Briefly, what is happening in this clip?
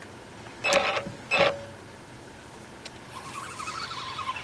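Spinning reel being cranked as an angler reels in a small blue catfish on the line.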